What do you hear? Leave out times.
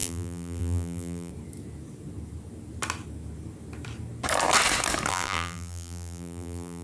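Cardboard box and clear plastic blister packaging being handled and opened.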